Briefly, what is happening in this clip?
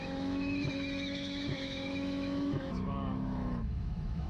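Manual Ford EL Falcon's SOHC straight-six held at high revs through a long burnout, a steady engine note that jumps to a new pitch a few times, with the spinning rear tyres squealing over it.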